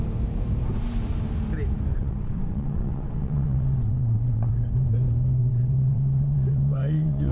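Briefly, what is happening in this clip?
Car engine heard from inside the cabin while driving: the engine note dips.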